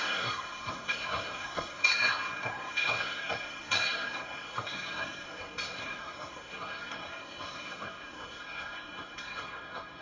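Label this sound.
steam locomotive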